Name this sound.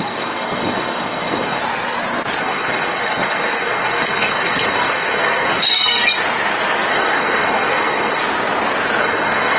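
vehicle engine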